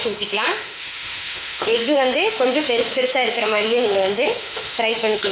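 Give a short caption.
Slotted steel spatula stirring and scraping an onion, tomato and egg fry around an aluminium kadai, the metal squeaking in bending scrapes over a steady frying sizzle.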